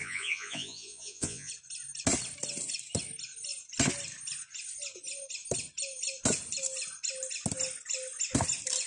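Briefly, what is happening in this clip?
Machete chopping woody cassava stems into short cuttings on a wooden plank.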